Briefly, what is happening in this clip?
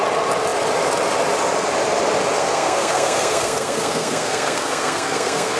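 O-gauge model trains running on three-rail track: a steady running noise of metal wheels on the rails and electric motors, with a light clickety-clack.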